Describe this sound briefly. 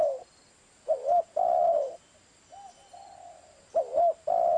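Spotted dove (tekukur, 'leopard/blorok' form) cooing.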